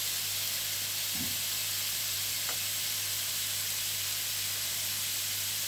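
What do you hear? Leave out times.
Chanterelle mushrooms frying in a hot pan, a steady sizzle now that the wine has cooked off. A steady low hum runs underneath, with a few faint ticks.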